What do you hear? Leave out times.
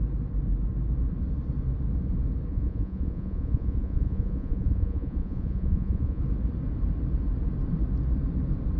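Steady low rumble of a car on the move, road and engine noise with most of its weight in the low end.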